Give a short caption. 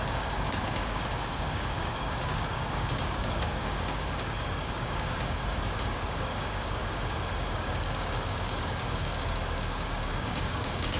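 Scania E400 double-decker bus heard from the upper deck: its diesel engine runs under load with a strong low rumble.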